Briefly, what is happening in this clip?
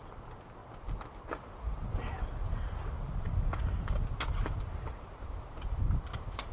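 A paper envelope being slit open with a knife and handled.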